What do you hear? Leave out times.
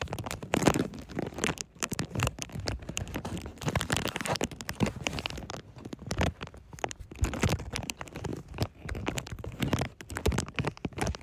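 Hands rubbing hand sanitizer together close to the microphone for ASMR, a dense, irregular sticky crackling and rustling that comes and goes in rapid strokes.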